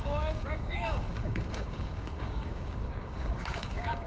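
Players' voices calling out across a softball field over a steady low rumble of wind on the microphone, then one sharp crack about three and a half seconds in, the loudest sound.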